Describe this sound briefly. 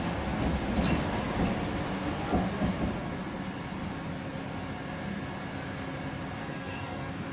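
Cabin noise of a Mercedes-Benz Conecto G articulated city bus under way.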